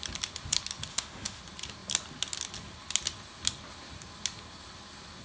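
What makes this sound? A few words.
metal foil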